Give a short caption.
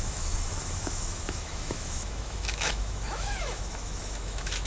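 Outdoor summer ambience.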